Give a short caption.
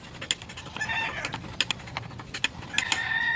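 Chickens in the background.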